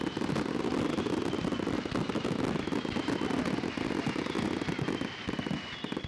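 Fireworks going off in a dense barrage: rapid, overlapping bangs and crackling that thin out to separate pops near the end.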